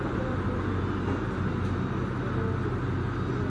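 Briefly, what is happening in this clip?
Steady low machine hum with a dense rumble underneath, unchanging throughout.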